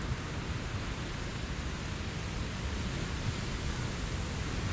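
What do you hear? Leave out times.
Steady outdoor noise of wind buffeting the microphone, mixed with the wash of surf breaking on the shore: an even hiss over a low, unsteady rumble.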